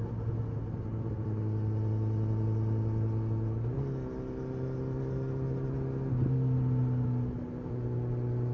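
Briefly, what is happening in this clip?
Kawasaki ZX-14R inline-four running through an Akrapovič exhaust while riding on the road, with a deep, bassy exhaust note. The engine note steps up and down several times as the throttle and revs change.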